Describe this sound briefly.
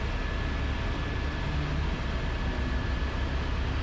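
Helicopter in steady cruising flight, heard from inside the cabin: a dense, steady rotor and engine rumble, heaviest in the low end, with a thin, steady high whine over it.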